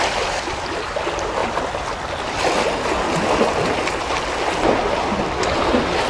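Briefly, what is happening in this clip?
Small sea waves washing and lapping against concrete tetrapods, a steady wash of water that swells and eases.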